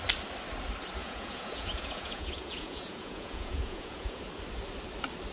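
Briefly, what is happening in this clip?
Steady forest ambience with faint birds chirping now and then.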